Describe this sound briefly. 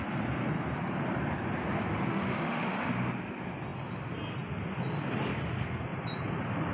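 Road traffic: a tour bus and motorbikes driving past, a steady wash of engine and tyre noise.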